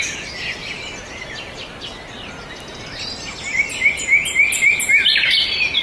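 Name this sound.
bird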